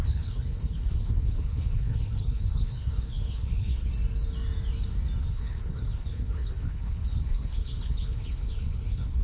Urnenhain, Parkfriedhof Neukölln, Berlin, Deutschland - cemetery, spring ambience
morning ambience in spring at cemetery Parkfriedhof
(Sony PCM D50, DPA4060)